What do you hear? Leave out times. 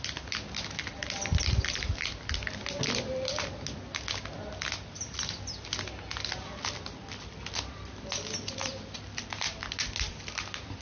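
Plastic wrappers of Cadbury Dairy Milk chocolate bars crinkling and crackling in fingers as the bars are picked up and handled, a dense run of sharp crinkles.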